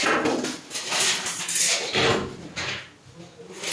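Handling noise on a board wardrobe carcass: a series of short knocks and scrapes, the sharpest about two seconds in, then a brief quieter stretch.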